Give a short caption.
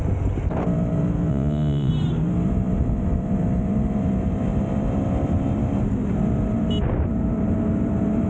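Motorcycle engine running at road speed, its note rising and falling a little with the throttle, over heavy rushing wind and road noise.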